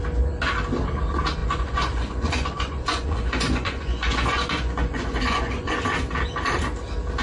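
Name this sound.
plastic handling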